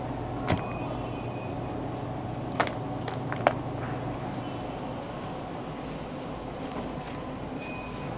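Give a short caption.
Shopping cart rolling across a hard store floor.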